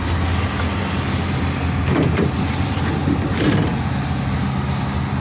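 A Ford F-250's 6.7 L Power Stroke V8 diesel idling steadily. About two seconds in come two sharp clicks, and about a second later a knock, as the tailgate is unlatched and lowered.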